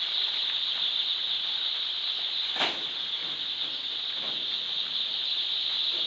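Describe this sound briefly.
A large flock of day-old chicks peeping all together, a dense, steady, high-pitched chorus.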